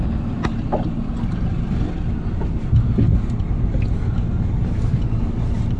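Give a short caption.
115-horsepower outboard motor running steadily, a low even hum, with a few sharp clicks on top.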